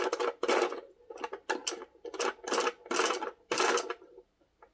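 Irregular plastic clicks and knocks of a toy being handled, about a dozen over four seconds, stopping near the end.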